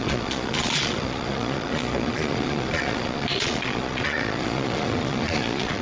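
Large stock pot of beans at a rolling boil: scattered, irregular pops and ticks from the bubbling over a steady low hum.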